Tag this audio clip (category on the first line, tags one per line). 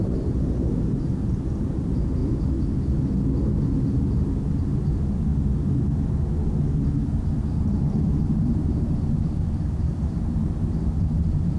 Soundscapes > Nature
soundscape
Dendrophone
nature
data-to-sound
weather-data
phenological-recording
artistic-intervention
modified-soundscape
raspberry-pi
alice-holt-forest
field-recording
sound-installation
natural-soundscape